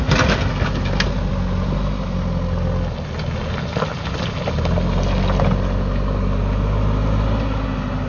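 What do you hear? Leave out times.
JCB backhoe loader's diesel engine working under load, its note swelling and easing as the front bucket pushes and lifts broken rock and earth, with the clatter of rocks a few times.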